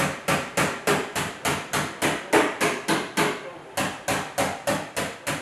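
A small hammer or tapping tool striking a car door's sheet-metal panel in a steady run of light, even taps, about three a second, each with a brief metallic ring.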